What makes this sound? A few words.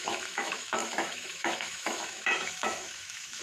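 frying onions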